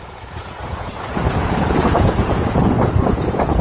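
Wind gusting over the microphone, a low, uneven rumble that grows stronger about one and a half seconds in.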